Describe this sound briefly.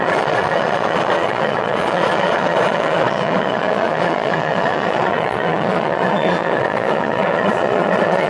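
Model railway trains running on an exhibition layout, heard over the steady background noise of a busy exhibition hall.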